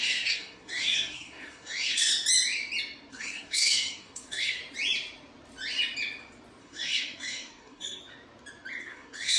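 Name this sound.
parrot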